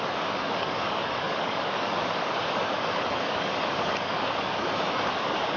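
Small waterfall and creek rapids rushing steadily: a dense, even hiss of falling and tumbling water.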